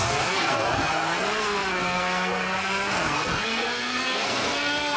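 A lawnmower's motor starting abruptly and revving like a motorcycle engine, its pitch dipping and rising several times, then holding a little higher near the end.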